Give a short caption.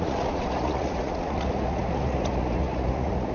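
Gulf surf washing around the legs of a wading angler, mixed with steady wind on the microphone, an even rushing noise.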